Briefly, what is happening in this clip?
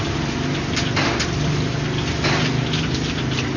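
Scattered sharp clinks and clacks of metal utensils against stainless trays and a mesh strainer at a street-food stall, over a steady low background hum.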